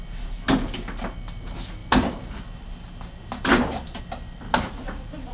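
About four sharp knocks and thumps from a stationary sport motorcycle and its rider's body as he shifts his weight from one side of the seat to the other.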